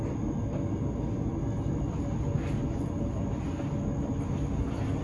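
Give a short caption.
Steady low rumble and hum inside an S-Bahn commuter train standing still.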